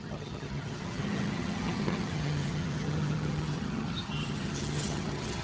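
An engine running close by, its steady hum swelling over a second or two and then fading away. A plastic bag crinkles briefly near the end.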